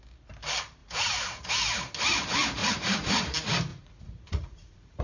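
Cordless drill driving a screw through a drywall patch, running for about three seconds with its motor pitch rising and falling. There is a short spin just before and another near the end.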